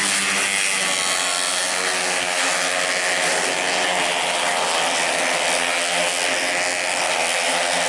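A pack of racing automatic scooters running at high revs, several small engines overlapping, their pitches drifting up and down as the riders open and ease the throttle through the corner.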